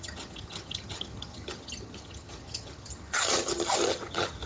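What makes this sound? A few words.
chewing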